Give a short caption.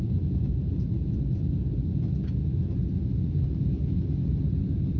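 Boeing 777-300 twin jet engines at climb power, heard inside the passenger cabin during climb-out just after takeoff: a loud, steady low rumble.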